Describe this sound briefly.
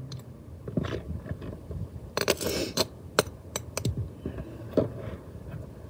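Hand trowel and hands working dry soil and pulling weeds: faint scattered crunches and clicks.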